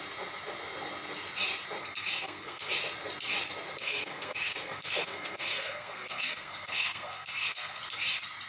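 A metal vegetable peeler scraping the skin off a green radish in quick strokes, about two a second, each a short rasp. The strokes start about one and a half seconds in.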